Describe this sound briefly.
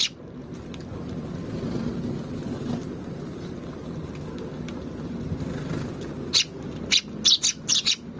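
A flock of Eurasian tree sparrows chirping.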